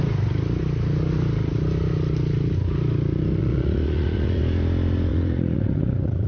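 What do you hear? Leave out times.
Dirt bike engine running close up, its revs rising and falling over and over as the bike works along a muddy trail.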